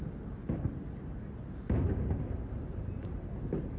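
Aerial fireworks shells bursting: about four separate booms, the loudest about two seconds in.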